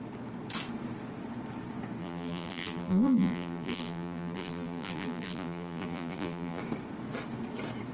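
Close-miked biting into a soft burger, an Impossible Whopper, then chewing with many small wet mouth clicks. There is a short hummed "mm" at the bite, about three seconds in.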